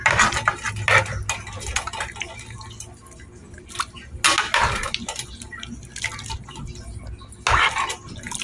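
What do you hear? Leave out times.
A metal spoon scraping and clinking against a cooking pot in irregular strokes while chicken leg quarters are turned and stirred in broth, with some liquid sloshing.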